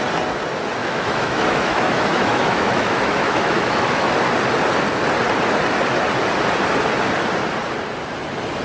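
Waterfall and rocky mountain stream: a steady rush of falling and flowing water, a little quieter near the end.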